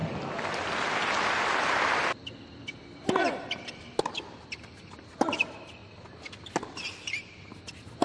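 Crowd applause swelling for about two seconds, then cut off abruptly. A tennis rally follows on a hard court: sharp racquet strikes and ball bounces a second or so apart, a couple of them with a player's short falling grunt.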